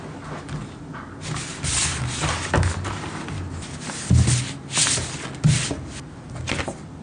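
A pile of photographic prints rustling and sliding as hands sort through them on a table, in a handful of short bursts with a few soft thuds, the strongest about four seconds in.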